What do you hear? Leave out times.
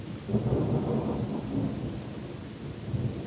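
Thunderstorm.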